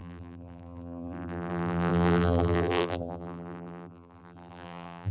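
A car accelerating hard on a flyby: its engine note climbs in pitch and grows loud, peaks as it passes, then drops in pitch and fades. A deep low rumble starts suddenly near the end.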